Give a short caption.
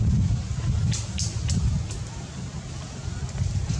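Low, uneven rumble of wind on the microphone, swelling and fading.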